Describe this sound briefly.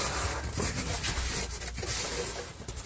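Cardboard shipping box being handled and opened by hand: the flaps scrape and rustle.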